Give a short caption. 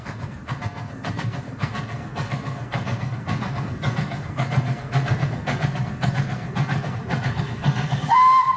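Model tram locomotive and its train running over model railway track: a steady motor hum with rapid clicking of wheels over rail joints, growing louder as it approaches.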